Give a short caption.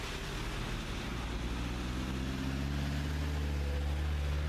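A panel van drives past close by on a wet road.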